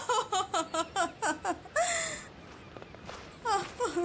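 A woman's high voice laughing in quick short syllables, then a short cry about two seconds in, and a few more short voiced sounds near the end.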